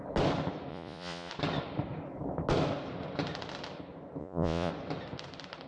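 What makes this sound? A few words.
fireworks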